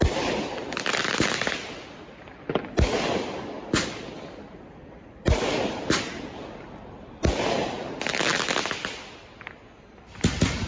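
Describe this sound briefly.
Aerial fireworks going off.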